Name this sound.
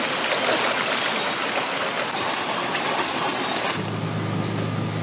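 stream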